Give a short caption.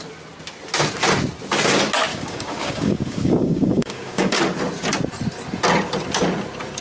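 Knocks, clicks, scrapes and rattles of a CRT television's plastic back cover and inner parts being handled as the set is taken apart.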